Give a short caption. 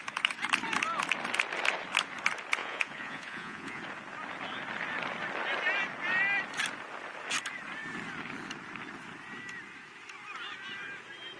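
Shouting voices of players and coaches across a soccer field, heard from a distance.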